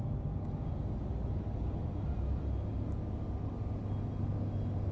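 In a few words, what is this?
traffic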